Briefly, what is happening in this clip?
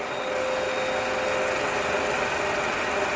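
Old film projector running.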